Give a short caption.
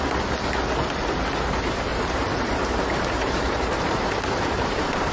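Steady rain falling: an even hiss with many small, scattered drop ticks.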